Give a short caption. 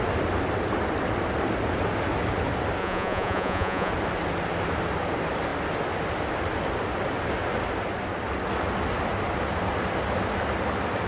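Boeing 737-700's CFM56-7B jet engines running at idle as the airliner taxis, a steady rushing hum with no spool-up.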